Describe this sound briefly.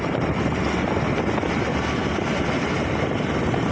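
Wind rushing over the microphone of a moving two-wheeler, mixed with its engine running, the engine note shifting in pitch now and then.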